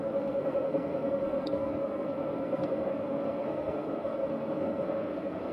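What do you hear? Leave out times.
Steady drone of a car driving at highway speed, heard from inside the cabin: engine and tyre noise with a constant hum, and a few faint ticks.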